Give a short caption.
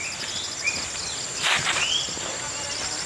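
Rural riverside ambience.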